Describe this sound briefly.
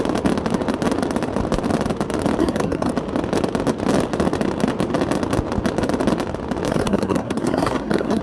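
Fireworks going off in a dense, continuous crackle of many quick pops and bangs.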